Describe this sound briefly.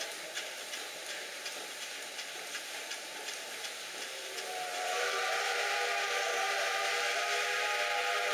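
Small horizontal stationary steam engine running with a steady hiss and faint regular beats.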